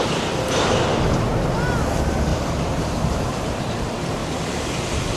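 Motorboats' wake and choppy water splashing and rushing, with wind on the microphone and a low engine rumble from the passing boats. Short high-pitched calls sound at the start and about one and a half seconds in.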